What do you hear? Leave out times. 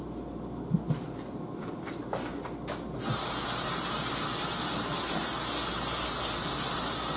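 Kitchen faucet running into a stainless steel sink as hands are washed.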